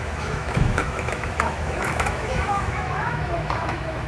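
Nail polish bottles and a plastic manicure case being rummaged through: a handful of sharp clicks and knocks as bottles and plastic parts touch, spread unevenly over the few seconds.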